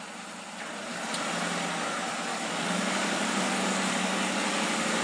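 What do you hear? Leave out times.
Pickup truck engine pulling under load as it tows a pontoon boat on its trailer up the boat ramp out of the water.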